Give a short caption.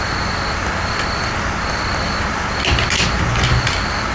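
Computer keyboard typing.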